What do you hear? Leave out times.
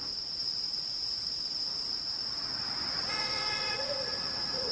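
Night-time parking-lot ambience after a brief silence: a steady high insect trill, like crickets, over a quiet background hush.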